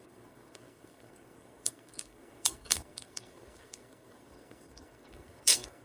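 A few short, sharp clicks about one and a half to three seconds in, then one louder, brief rustle-like scrape near the end: small handling noises close to the microphone.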